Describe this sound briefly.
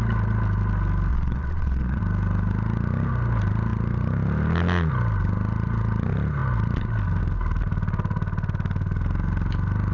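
Trials motorcycle engine heard from on board, revved up and down again and again as the bike climbs a rocky trail. A few sharp knocks and clatters mix in along the way.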